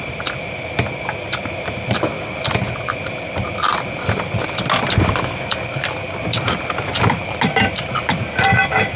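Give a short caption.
Cooked crab shells being cracked and picked apart by hand while eating.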